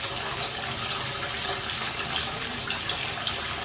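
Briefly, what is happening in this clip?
Tap water running in a steady stream into a ceramic wash basin, splashing into a shallow pool of water in the bowl.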